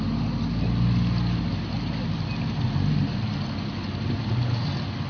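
Jeep Cherokee XJ's engine running at low revs under load as it crawls through a muddy creek ditch, its pitch rising and falling slightly.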